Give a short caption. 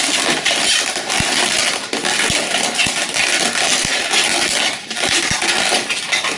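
Latex modelling balloons rubbing and squeaking against each other as hands twist and wrap them.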